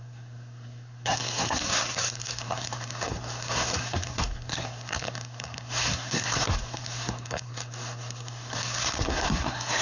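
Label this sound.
plastic packaging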